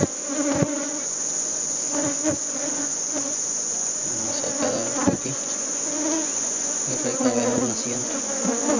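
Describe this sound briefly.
Honeybee colony buzzing around an open hive: a dense, wavering hum of many wingbeats at a steady level. A few sharp clicks from the wooden frames being worked with a metal hive tool.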